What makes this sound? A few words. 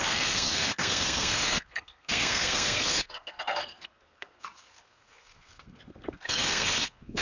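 sandblaster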